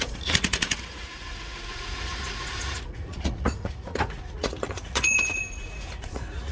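Cordless impact wrench hammering on a bolt under the car: a rapid rattle of blows about half a second in that runs on until about two and a half seconds in, then stops. Scattered metal clicks of the socket and tools follow.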